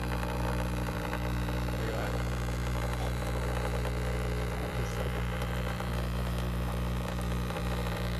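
Speaker driven at full volume with a 30 Hz sine wave, giving a loud, steady low buzz with a stack of distortion overtones.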